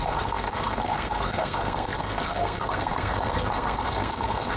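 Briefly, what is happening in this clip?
Water from a garden tap running and splashing into a shallow puddle, a steady trickle with the patter of drops.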